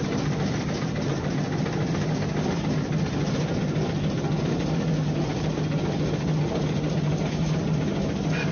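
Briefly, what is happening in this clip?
Twin-cylinder Rumely steam traction engine running as it pulls a plow.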